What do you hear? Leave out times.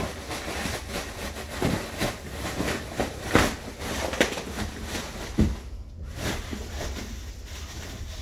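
Plastic air-pillow packing crinkling and crackling as a French bulldog pulls it out of a cardboard box and worries it with its mouth, with the cardboard rustling.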